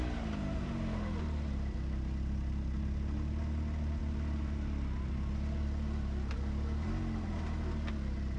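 1000cc UTV engine running under load on a rough dirt trail, heard from the cab. Its revs rise and fall about half a second in, hold steady, then climb again near the end, with a couple of faint clicks.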